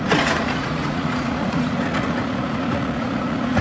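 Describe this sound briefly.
Mack LR garbage truck with a Heil automated side-loader body.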